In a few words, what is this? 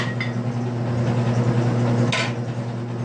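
wood lathe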